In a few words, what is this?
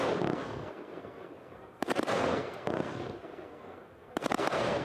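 firework cake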